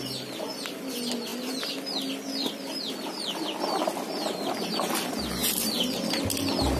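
Birds chirping: a steady run of short falling chirps, two or three a second. Low rumbles come in over the last couple of seconds.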